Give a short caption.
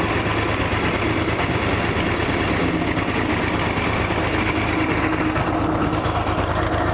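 Farm tractor's diesel engine running steadily under way, a constant low drone.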